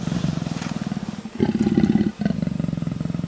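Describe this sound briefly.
A pair of leopards growling while mating.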